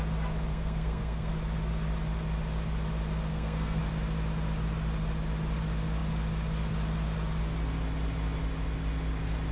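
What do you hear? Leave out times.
Brockway 260 truck's diesel engine heard from inside the cab while driving on the highway: a loud, steady drone mixed with road noise.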